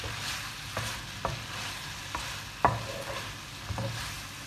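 Squid rings with onion and tomato sizzling in a stone-coated nonstick wok while a wooden spatula stirs them, with a steady frying hiss and several light taps and scrapes of the spatula against the pan, the sharpest about two and a half seconds in.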